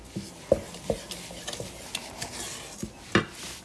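Granulated sugar poured from a measuring cup into a stainless steel pot of cooked rice, with several light knocks of kitchenware against the pot. The sharpest knock comes about three and a half seconds in.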